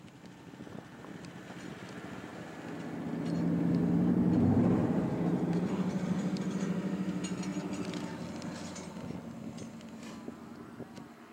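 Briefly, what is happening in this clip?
A vehicle engine running.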